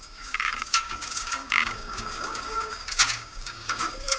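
Footsteps, knocks and scuffs of people climbing steep wooden stairs, over a steady high thin tone.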